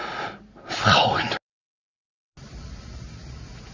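A person's voice, without words that can be made out, that cuts off abruptly about one and a half seconds in. After a second of dead silence, a steady low hum with hiss sets in.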